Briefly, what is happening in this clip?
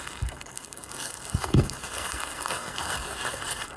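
Banana flower bracts being peeled off by hand, a string of crisp snaps and tearing clicks.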